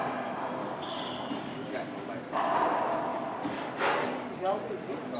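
Racquetball rally in an enclosed court: sharp, echoing smacks of the ball off racquets and walls, the loudest about four seconds in. Short, high sneaker squeaks on the hardwood floor come twice.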